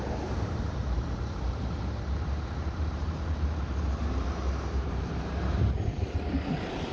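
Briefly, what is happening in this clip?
A 2011 New Flyer C40LF CNG city bus, with a Cummins Westport ISL G natural-gas engine, pulling away from a stop.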